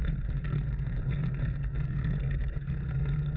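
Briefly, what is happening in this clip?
ATV (quad bike) engine running steadily while riding over a dirt track, without letup.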